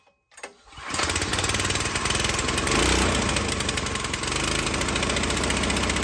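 Predator 212 single-cylinder four-stroke engine pull-started on its first-ever start: after a short pull or two, it catches about half a second in and runs steadily, swelling briefly near the middle.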